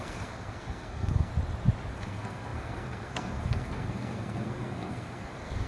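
Small tabletop etching press being hand-cranked, its bed rolling under the steel roller to print a monotype: a low steady rumble, with a few knocks about one to one and a half seconds in.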